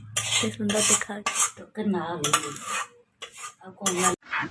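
Metal spoon scraping and clinking against a stainless steel bowl of chicken curry, in a series of short strokes with a brief pause partway through.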